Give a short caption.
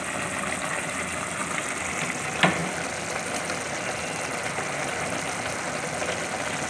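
Thick tomato bolognese sauce simmering and sizzling in a pot, a steady bubbling hiss.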